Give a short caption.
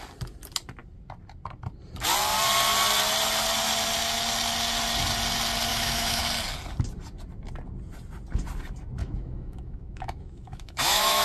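Cordless electric screwdriver backing out the case screws of a Hilti B22 lithium-ion battery pack.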